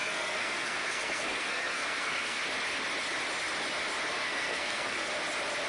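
Football crowd in the stand cheering and applauding, a loud continuous roar of many voices and hand-clapping.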